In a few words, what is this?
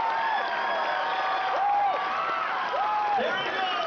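crowd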